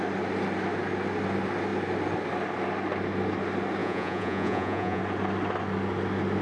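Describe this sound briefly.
Truck-mounted borewell drilling rig running steadily while drilling.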